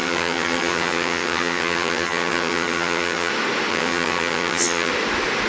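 A steady, even hiss of background noise, with a couple of faint low thuds about a half and one and a half seconds in and a brief faint tick near the end.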